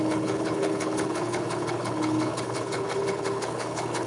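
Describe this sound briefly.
Experimental film soundtrack.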